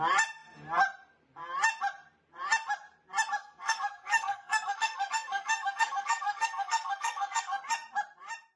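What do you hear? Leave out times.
GK Calls 'Solution' short-reed Canada goose call blown by hand.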